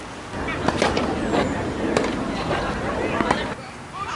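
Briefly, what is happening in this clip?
Outdoor ambience with faint distant voices and a few sharp knocks or pops.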